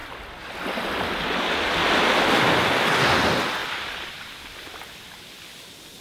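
Ocean surf: a wave builds, breaks and washes up, loudest a little past halfway, then dies back to a low rush of water.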